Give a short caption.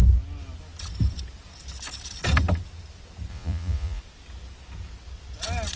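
Wind buffeting the microphone as a low rumble, with scattered thumps and light rattling as a freshly caught bass and its lure are handled on a fibreglass boat deck.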